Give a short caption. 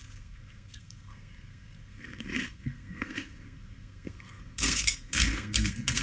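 Close-miked chewing of crunchy frosted corn flakes in milk, in two long stretches of rapid crunching, with a metal spoon clinking against a glass bowl.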